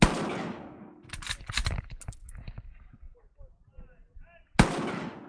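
Two shots from a Chinese Type 53 Mosin carbine in 7.62x54R, about four and a half seconds apart, each with a long fading echo. Between them come a quick cluster of metallic clicks as the bolt is worked.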